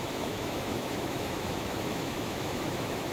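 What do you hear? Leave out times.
Mountain stream rushing over rocks.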